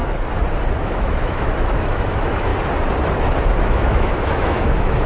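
Steady rumbling, rushing noise like wind, with a heavy low rumble, swelling slightly toward the middle and easing off near the end.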